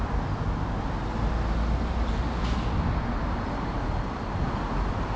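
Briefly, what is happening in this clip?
Steady city road traffic noise, a constant rumble of passing vehicles.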